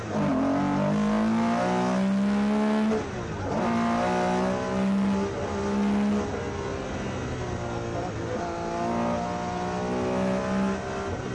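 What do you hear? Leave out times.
Porsche 911 RSR's flat-six engine heard from inside the cockpit at full rally pace, revving up through the gears with a sharp drop in pitch at each shift, easing off and pulling hard again several times.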